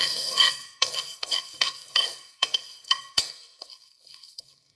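A metal spoon scraping and stirring coriander and cumin seeds in a hot nonstick pan as they dry-roast. The strokes come about two or three a second and die away over the last second or so.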